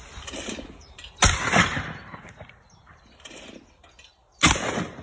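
Two shots from an 1870s under-lever side-by-side hammer shotgun firing home-loaded black-powder brass cases, one from each barrel, about three seconds apart. Each is a sharp report with a short echoing tail.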